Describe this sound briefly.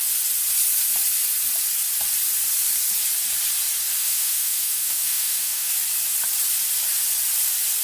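Asparagus, mushrooms and garlic sizzling in oil in a nonstick frying pan, stirred with a wooden spatula that gives occasional light clicks and scrapes against the pan.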